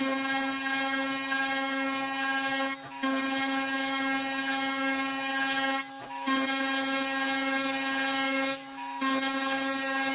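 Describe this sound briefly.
CNC router spindle running with a steady high whine as its bit hollows a round yew blank.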